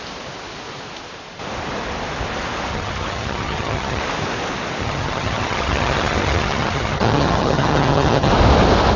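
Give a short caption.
Wind-driven Lake Superior waves washing and breaking over a rocky shore in gusty wind.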